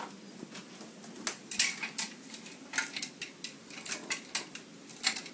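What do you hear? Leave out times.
Clothes hangers clinking and sliding along a closet rail as hanging clothes are pushed aside, a run of irregular sharp clicks.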